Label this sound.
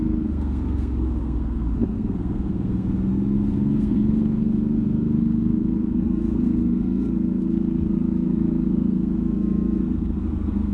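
ATV engine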